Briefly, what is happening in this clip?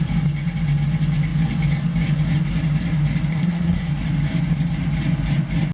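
Built LS1 5.7-litre V8 running at a steady idle through a Flowmaster-muffled exhaust.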